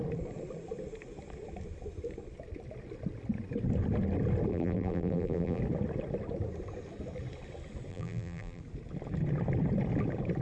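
Underwater: a scuba diver's exhaled bubbles gurgling and rumbling out of a regulator three times, about every five seconds, with quieter pauses between breaths.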